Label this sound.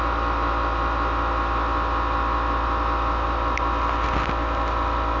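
mouse click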